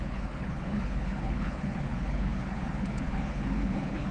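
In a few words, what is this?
background hum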